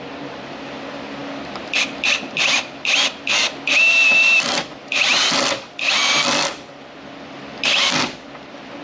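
Electric drill driving a formula-car quick lift, raising the car off its stands. It runs in about five quick trigger bursts, then four longer runs of about half a second each, its whine wavering in pitch under load.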